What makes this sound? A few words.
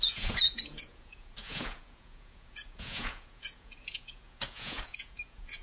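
mouse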